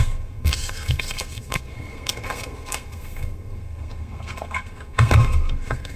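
Trading card in a plastic sleeve being handled: scattered soft rustles and light clicks of card and plastic, with one louder click about five seconds in.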